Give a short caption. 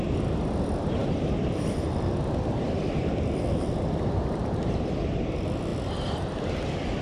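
Steady, even rush of water pouring through a dam's open spillway gates into the tailwater.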